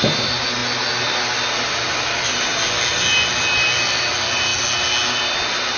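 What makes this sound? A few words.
angle grinder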